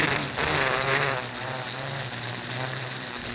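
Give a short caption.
A tricopter's three electric motors and propellers whirring, heard from its onboard camera.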